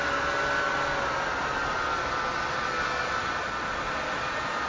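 Tractor engine running steadily under load while pulling a mounted plough through the soil, with a steady high whine over the engine note.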